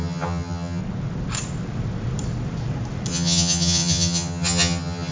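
Metal micro spatula clicking against a small glass test tube while a powdered sample is tapped into it: a few single clicks, then a quick run of light taps a little past the middle, and two more clicks near the end, over a low steady hum.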